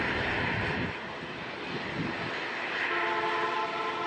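ATR 72-600 turboprop engines and propellers running as the aircraft rolls along the runway: a steady rushing drone whose low rumble eases about a second in. About three seconds in, a steady multi-tone hum rises over it.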